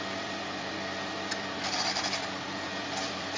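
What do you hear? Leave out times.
Tracked excavator's diesel engine running steadily with a low hum.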